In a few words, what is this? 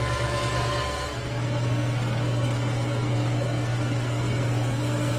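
metal lathe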